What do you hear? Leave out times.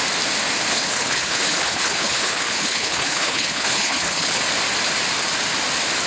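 Heavy rain falling on trees and dense foliage: a steady, even hiss.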